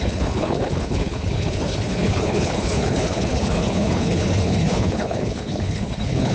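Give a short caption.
Blackpool boat tram running at speed on the tramway, its rumble mixed with strong wind noise over the open car. The noise holds steady.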